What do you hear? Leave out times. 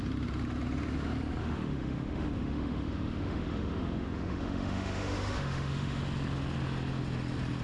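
Bajaj Pulsar 150's single-cylinder engine running at speed, heard from the rider's seat as the bike speeds up from about 25 to nearly 50 km/h. Its note rises and falls a few times as the rider opens and eases the throttle.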